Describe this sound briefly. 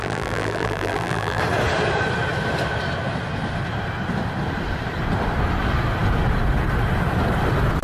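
Train running along the track.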